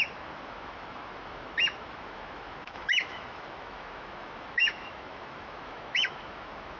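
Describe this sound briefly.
Dog otter (male Eurasian otter) whistling.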